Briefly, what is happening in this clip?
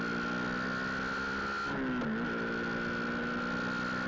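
Rieju Marathon Pro supermoto's single-cylinder engine heard while riding.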